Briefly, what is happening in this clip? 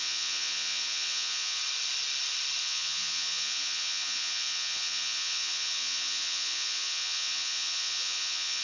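Milling machine cutting metal with a two-flute carbide end mill set at 1850 RPM.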